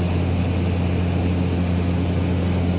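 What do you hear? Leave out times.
Steady drone of a propeller aircraft's engines heard from inside the cabin, a loud low hum with a few steady tones.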